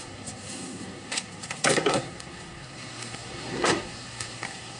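Masking tape being pulled and torn while masking off a car door panel: two short rips about two seconds apart, over a faint steady hum.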